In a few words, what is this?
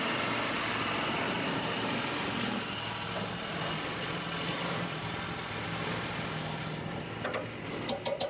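sawmill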